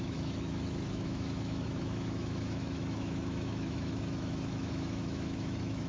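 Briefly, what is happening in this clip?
Engine of a motorized outrigger bangka boat running steadily at cruising speed, a loud, constant drone over a rushing hiss.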